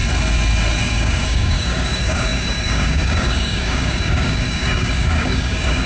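Narrow-gauge steam locomotive No. 480 standing under steam, giving a steady low rumble with a hiss over it.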